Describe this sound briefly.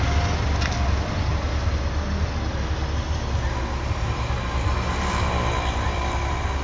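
Honda Gold Wing touring motorcycle engine running steadily, a low rumble as the bike pulls out, mixed with street traffic noise.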